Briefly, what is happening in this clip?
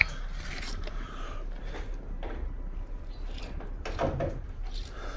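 A knife slicing open a snoek's belly as the fish is gutted: faint, scattered crunching cuts through skin and flesh.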